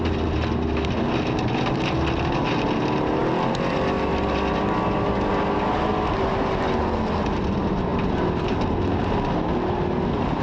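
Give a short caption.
Race car engine heard from inside the car at race pace.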